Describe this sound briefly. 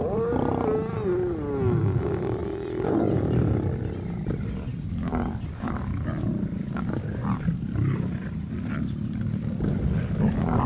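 Lions growling and snarling over a freshly caught buffalo calf, squabbling as they feed on the kill. A continuous low rumble of growls runs throughout, with repeated louder, wavering snarls rising out of it.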